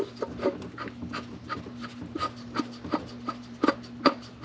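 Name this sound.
ratchet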